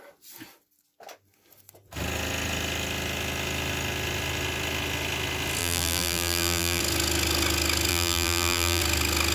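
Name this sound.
scroll saw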